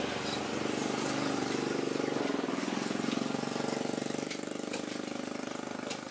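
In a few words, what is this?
engine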